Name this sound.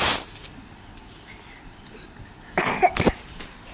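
cough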